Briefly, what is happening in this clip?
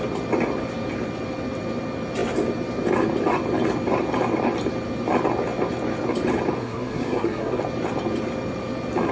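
Cuisinart DCC-450BK drip coffee maker brewing.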